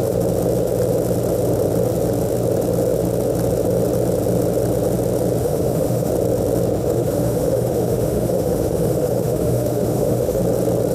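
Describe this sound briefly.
Steady low hum with a faint hiss, unchanging: the room tone of a quiet room.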